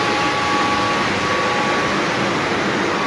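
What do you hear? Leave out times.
Ceramic disc vacuum filter installation running: a loud, steady machine noise with two steady whining tones.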